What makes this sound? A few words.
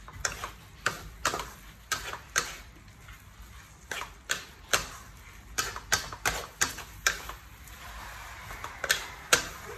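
spatula on pan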